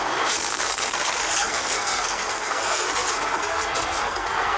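Steady road and engine drone heard from inside a semi truck's cab at highway speed, with a stretch of repeated clattering and crackling from about half a second in to about three seconds in, as a car crashes just ahead and debris flies toward the truck.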